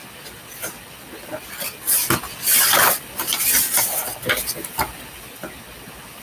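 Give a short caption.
Sheets of paper being handled and rustled.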